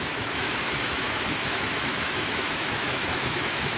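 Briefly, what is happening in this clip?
Park fountain's water jets splashing into a stone pool.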